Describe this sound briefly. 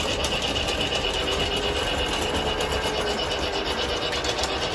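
Small electric motor of a battery toy train whirring steadily as it runs round a plastic track, getting a little louder and softer as it passes nearer and farther away.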